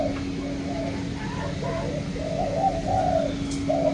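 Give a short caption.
Spotted doves cooing in repeated short phrases, with a steady low hum underneath.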